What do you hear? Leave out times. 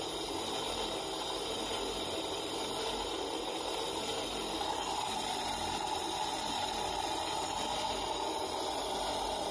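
Single-phase capacitor electric motor running with no load through a series test lamp, its hum swelling and easing as the speed rises and falls. The owner puts this hunting down to the motor running free with no load.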